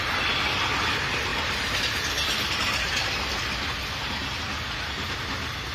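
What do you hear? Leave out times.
ICF passenger coaches of an express train rolling past: a loud, steady rush and rumble of steel wheels on the rails.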